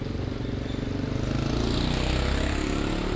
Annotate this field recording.
In front of the restaurant, traffic sound, At the intersection